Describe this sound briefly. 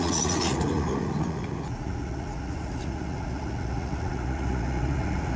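Heavy construction machinery at work: engines running with frequent clanks and knocks.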